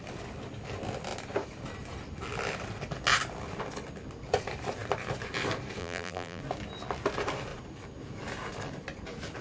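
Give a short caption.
Fingers picking and scratching at a taped-shut cardboard box, with scattered faint scrapes, taps and rustles of the cardboard and a few sharper clicks. The tape keeps the lid from coming open.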